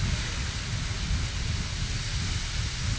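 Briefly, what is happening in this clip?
Riverside Geyser erupting: a steady rushing hiss of water and steam, like heavy rain, over a constant low rumble.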